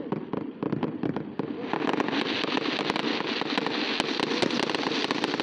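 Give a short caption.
Aerial fireworks going off in a dense, continuous barrage of crackles and bangs.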